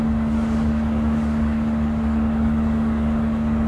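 Steady electrical hum inside a Bombardier Flexity Berlin tram, one even mid-low tone over a low rumble, unchanging throughout.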